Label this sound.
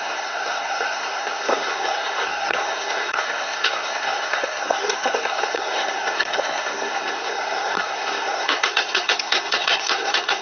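cloth rubbing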